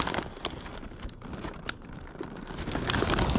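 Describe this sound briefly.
Paper wrapping crinkling and rustling as items are handled.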